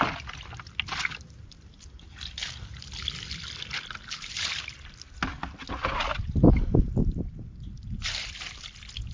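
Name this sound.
pouring water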